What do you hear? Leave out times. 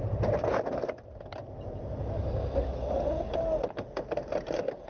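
Motorcycle engine and road noise heard from a helmet camera.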